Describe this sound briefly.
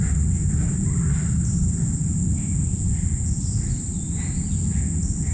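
Chorus of insects: a steady high-pitched drone that never lets up, over a low steady rumble.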